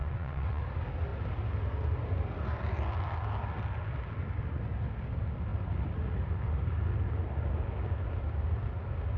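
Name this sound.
jet engine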